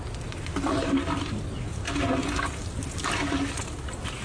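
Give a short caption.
Hot oil frying and bubbling in a metal wok as a wire skimmer is stirred through it.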